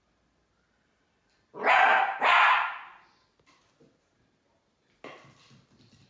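Dachshund puppy barking twice in quick succession, two sharp, loud barks about half a second apart, at an empty plastic bottle it is afraid of. About five and a half seconds in, a short, much quieter clatter follows.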